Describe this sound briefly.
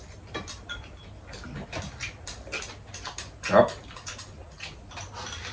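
Chopsticks clicking and tapping against ceramic rice bowls in a run of light, irregular ticks as two people eat.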